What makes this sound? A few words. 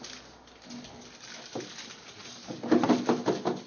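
packaging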